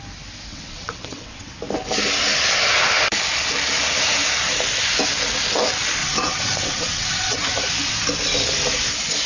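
Pieces of ash gourd are tipped into a hot wok of frying potatoes, and the oil bursts into a loud sizzle about two seconds in. A metal spatula then stirs and scrapes them against the wok, with short knocks, while the sizzling goes on steadily.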